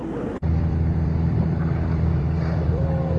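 Boat engine running at a steady low hum, cutting in abruptly about half a second in.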